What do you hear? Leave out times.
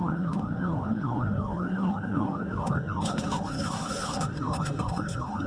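Emergency vehicle siren on a fast yelp, heard from inside the responding vehicle over a steady engine and road drone.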